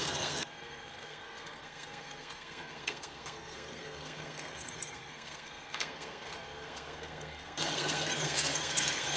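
Hardinge HLV lathe running under power during a threading pass: a steady motor and gear-train whir. It drops to a quieter hum about half a second in and comes back loud about seven and a half seconds in, with a few faint clicks in between.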